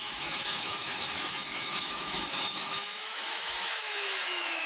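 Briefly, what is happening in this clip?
Evolution R210SMS sliding mitre saw with its 210 mm tungsten-carbide-tipped multi-material blade starting up and cutting through a steel tube.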